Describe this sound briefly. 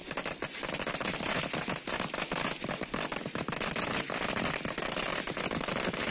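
Firecrackers going off on the ground in rapid succession.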